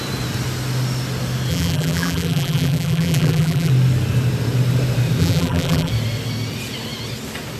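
Low engine rumble of a full-size motor vehicle going by, swelling about one and a half to two and a half seconds in and fading away near the end.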